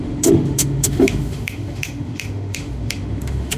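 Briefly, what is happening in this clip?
Indian ringneck parakeet giving six rising whistles.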